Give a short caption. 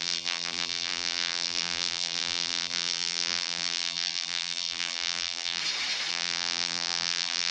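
Commercial steam cleaner's wand jetting steam over a car engine: a steady, unbroken hiss.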